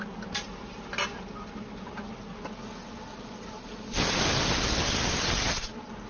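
A loud, even hiss of steam lasting about two seconds, starting a little past halfway, typical of a pressure cooker venting on the stove. A few faint clicks come before it, over a steady background hum.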